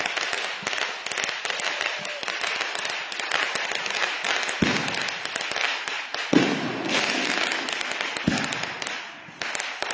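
Consumer-grade aerial repeater fireworks firing: a dense, continuous crackling, with several louder single bangs spaced a second or two apart in the second half.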